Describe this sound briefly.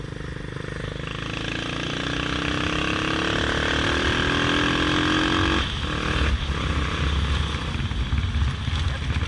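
Motorcycle engine running underway with wind rumble on the microphone.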